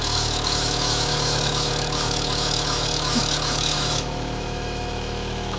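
Bench grinder running with a steady hum while a chisel's steel bevel is pressed to the spinning wheel, giving a hissing grind that lasts about four and a half seconds and stops when the blade is lifted off: hollow-grinding the chisel's bevel.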